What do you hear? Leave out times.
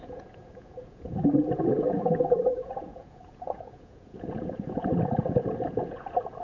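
Seawater sloshing and gurgling around an action camera's waterproof housing as it bobs at and under the surface, heard muffled through the case.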